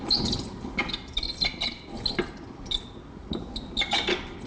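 A Sinclair C5 wheel turning on dry, worn bearings, giving an irregular run of high squeaks and clicks: the bearings need replacing.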